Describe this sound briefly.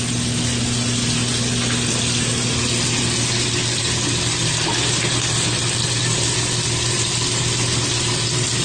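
Bathroom faucet running steadily into a sink while hands are scrubbed under the stream with a gritty pumice-and-clay hand cleaner.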